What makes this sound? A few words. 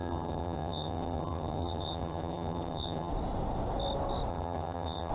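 cricket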